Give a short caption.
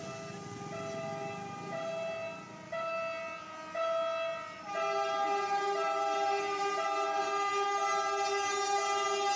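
Philippine National Railways train's multi-tone air horn sounding a chord over the rumble of the rolling train.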